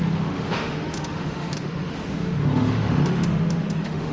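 Scattered sharp metallic clicks of a 10 mm socket wrench working the water pump's M6 bolts loose, over a steady low hum.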